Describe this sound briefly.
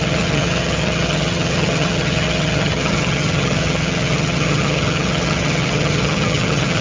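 Pressure washer running steadily, its motor and pump humming under the hiss of the water jet spraying a motorcycle.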